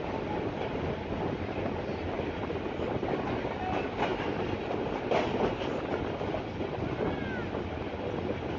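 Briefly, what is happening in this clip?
Passenger train running at speed, heard from an open coach door: a steady rumble of wheels on the rails with occasional clacks over rail joints.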